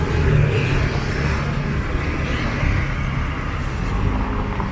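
Street traffic: motorbike and car engines passing over a steady hum of road noise.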